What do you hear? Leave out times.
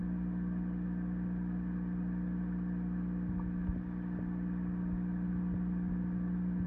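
Aquarium pump motor humming steadily, a constant low electrical hum with a few faint ticks.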